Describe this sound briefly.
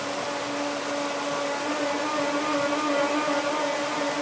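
A saxophone holding one long, steady note over the steady rush of stream rapids.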